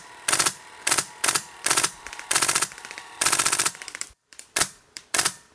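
Airsoft M249 running on a Polar Star HPA engine, firing short bursts of full-auto: about seven bursts in the first four seconds, the last two longer, then after a brief break several shorter, quicker bursts.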